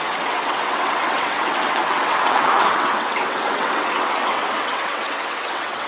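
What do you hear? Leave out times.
Large-scale (G gauge) model passenger train running on garden railway track.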